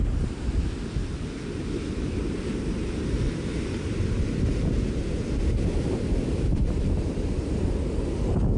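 Heavy storm surf from a hurricane offshore, breaking and washing up the beach, under strong wind buffeting the microphone in gusts.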